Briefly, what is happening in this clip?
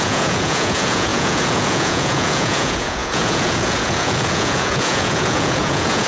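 Kerala temple-festival fireworks (vedikettu) going off in a rapid, continuous barrage.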